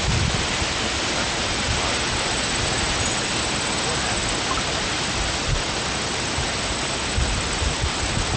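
Outdoor ambience: a continuous high-pitched insect drone over a soft hiss and a low wind rumble.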